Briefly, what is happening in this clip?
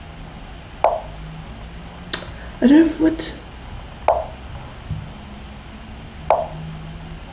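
Lichess online chess board's move sounds: about twenty short wooden knocks, one for each move, coming at an uneven quick pace as both players move rapidly in a bullet game.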